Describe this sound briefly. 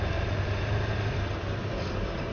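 1997 7.3 L Powerstroke turbo-diesel V8 running in a 1972 Ford F250 as the truck drives slowly, heard from inside the cab along with drivetrain and road noise.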